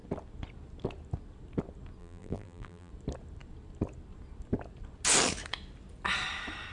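A person gulping a drink close to the microphone: a run of short swallowing clicks, roughly one every half to three-quarters of a second, then a loud slurp about five seconds in and a longer breathy sound just after.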